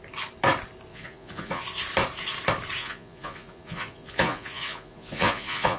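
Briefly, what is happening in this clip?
A spoon stirring and turning cooked pasta through a tuna and sweetcorn mixture in a saucepan, with irregular clicks and knocks of the spoon against the pan.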